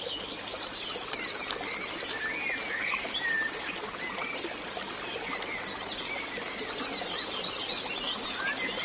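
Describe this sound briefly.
Woodland birds singing, with many short chirps and repeated buzzy trills, over the steady trickle of a shallow rocky stream.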